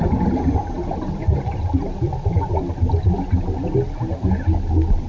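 Underwater noise from a diver's camera: a low, muffled rumble with irregular crackling of water.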